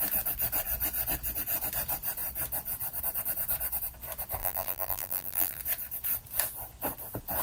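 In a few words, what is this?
colored pencil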